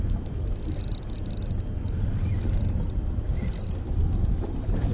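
A steady low rumble, with scattered light clicks and rattles as a spinning reel and line are handled.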